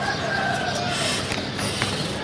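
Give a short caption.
Domestic pigeons cooing in their loft.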